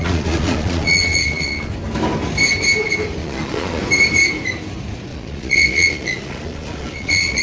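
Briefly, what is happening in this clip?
Freight cars (covered hoppers and tank cars) rolling slowly past close by, with a steady low rumble of steel wheels on rail and a few sharp clicks.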